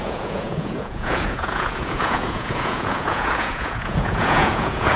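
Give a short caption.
Wind rushing over the microphone, with the scrape of skis on packed snow swelling and fading with each turn.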